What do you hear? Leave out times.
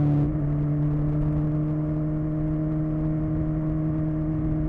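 Suzuki GSX-R1000 inline-four sportbike engine running under way at cruising speed. Its note climbs slowly and drops in steps at several gear changes.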